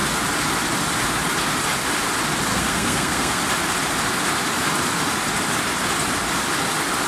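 Heavy rain falling steadily: an even rushing hiss with a strong low rumble underneath.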